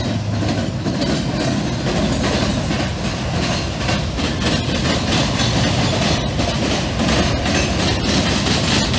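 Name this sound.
freight train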